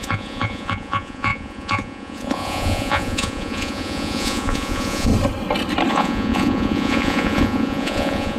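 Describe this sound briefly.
Metal knocks and clicks as pieces of old iron fencing are handled on a neodymium fishing magnet.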